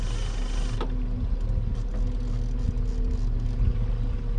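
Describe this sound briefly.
Boat's outboard motor running steadily at trolling speed.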